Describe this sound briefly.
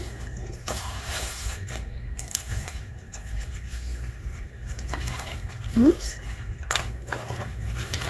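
Paper rustling and page handling as the pages of a spiral-bound paper journal are turned and folded back.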